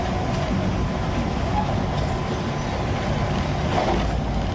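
Amtrak Amfleet I passenger coach running at high speed, heard from inside the coach: a steady low rumble of wheels on rail and rushing noise.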